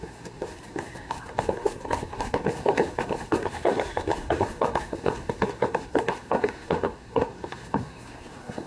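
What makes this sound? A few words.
screwdriver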